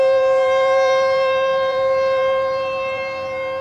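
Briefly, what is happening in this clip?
Outdoor civil-defense warning siren sounding a steady tone at one pitch.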